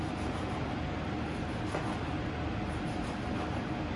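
Steady background hum and hiss of room noise, with a knife slicing through cooked lamb on a plastic cutting board and one faint tap of the blade on the board about one and a half seconds in.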